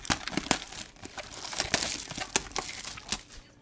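A cardboard trading-card mini box being opened by hand: crinkling and tearing with many sharp clicks, busiest about halfway through.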